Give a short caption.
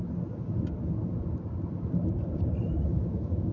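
Steady low rumble of road and engine noise inside a moving car's cabin, its tyres running on a wet highway.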